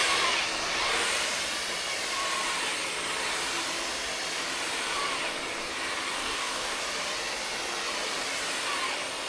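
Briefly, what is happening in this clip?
Roborock Flexi Pro cordless wet-and-dry vacuum running steadily while its cleaning head is pushed across a woven rug: an even rushing noise over a steady motor hum.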